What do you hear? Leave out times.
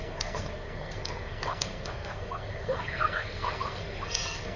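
Guinea pigs chewing and tugging at corn husks: faint crisp crunching clicks throughout.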